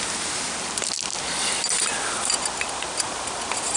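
Light metal clicks and taps from a hollow-handled survival knife being handled as its handle is worked apart, with a small cluster of clicks about a second in and scattered single ticks after.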